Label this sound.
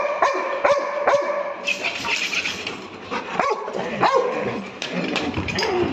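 dog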